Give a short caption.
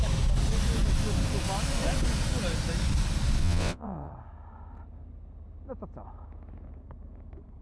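Loud rushing, rumbling noise of wind buffeting the camera microphone, with faint voices underneath.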